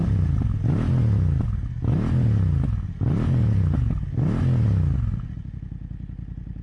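Motorcycle engine revved through a carbon-fibre Akrapovič aftermarket muffler: about five quick throttle blips, each rising and falling in pitch. For the last two seconds it drops back to a steady idle.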